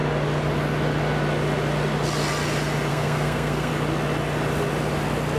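Pressure washer running steadily: a constant motor hum under the hiss of the spray jet washing down a boat and trailer. The hiss grows brighter about two seconds in.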